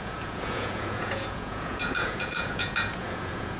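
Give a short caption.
Allen wrenches being handled.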